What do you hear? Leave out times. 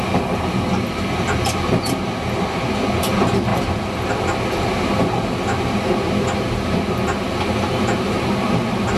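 Czech Railways class 854 diesel railcar running along the line, heard from the driver's cab: a steady engine and running noise, with occasional sharp clicks from the wheels over the track.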